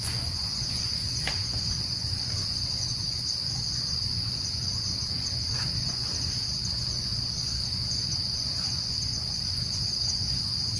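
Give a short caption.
Insects calling in a steady, unbroken high-pitched drone, with a few faint clicks now and then.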